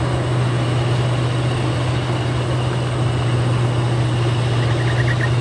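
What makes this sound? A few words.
boat engine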